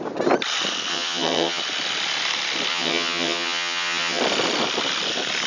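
A cordless power tool's motor starts under half a second in and runs steadily at a high whine, with rough irregular rasping underneath, then cuts off at the end.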